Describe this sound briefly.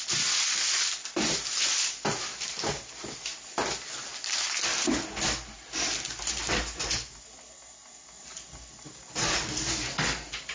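Rummaging through a cupboard: irregular knocks and clunks with bouts of rustling as items and boxes are shifted around.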